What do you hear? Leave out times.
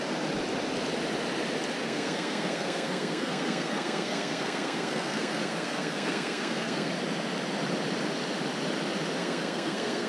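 River riffles and rapids rushing over rocks, a loud steady water noise.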